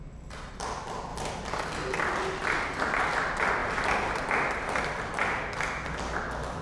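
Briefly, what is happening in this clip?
A congregation applauding.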